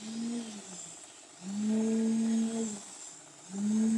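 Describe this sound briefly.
Handheld electric concrete vibrator motor revved in bursts.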